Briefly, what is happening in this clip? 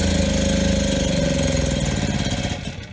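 Predator 3200-watt portable generator's engine running under a load of about 2,850 watts from two space heaters. It bogs down.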